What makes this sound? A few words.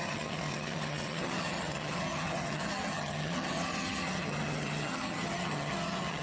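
model airplane engine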